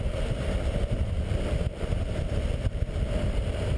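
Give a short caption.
Longboard wheels rolling fast on asphalt, a steady noise with heavy wind buffeting on the camera microphone.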